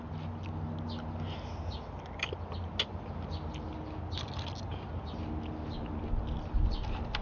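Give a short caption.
Eating boiled blood cockles: chewing, with sharp clicks as the shells knock against each other and against the metal tray while cockles are picked out. A low hum comes and goes underneath.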